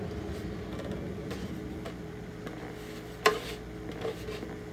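Handling sounds of a plastic stormtrooper armor piece and a rag: light rubbing and small ticks, with one sharp click about three and a half seconds in, over a steady low hum.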